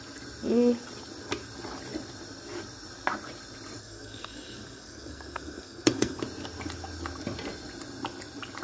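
Thick meat stew in a metal pot being stirred with a spoon: wet sloshing of the sauce with scattered clicks of the spoon against the pot. A louder knock comes about six seconds in.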